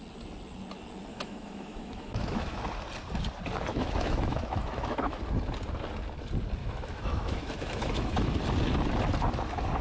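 Mondraker Foxy enduro mountain bike riding down a dirt trail: tyres rolling over the ground, with many quick rattles and knocks from the bike. About two seconds in it gets suddenly louder and busier, as the trail gets rougher.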